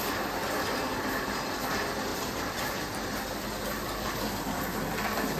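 Steady rumble of wheels rolling over a hard tiled floor, with the constant noise of a large indoor hall behind it, swelling slightly near the end.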